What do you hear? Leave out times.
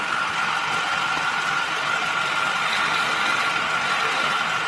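Small benchtop wood lathe running steadily, spinning a wooden workpiece, its motor giving a steady whine.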